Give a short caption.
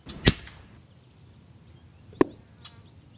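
Two sharp cracks from an EDgun Leshiy air rifle firing a double tap.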